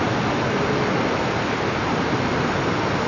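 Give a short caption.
Steady, even rushing noise of a running fan, with no speech.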